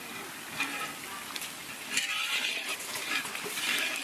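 Sliced onions sizzling in hot mustard oil in a cooking pan as ginger-garlic paste goes in and a spatula stirs them. The sizzle swells twice in the second half.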